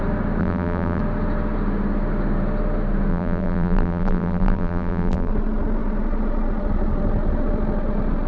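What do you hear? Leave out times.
Fortschritt E-516B combine harvester running under work: its diesel engine and threshing machinery give a loud, steady drone with a constant hum.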